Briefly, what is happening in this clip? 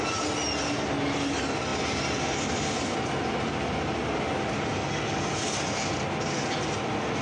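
Inside a moving MTR Island Line M-Train car running in tunnel: a steady rumble and hiss of wheels on rail and running gear, with faint motor tones and scattered clicks.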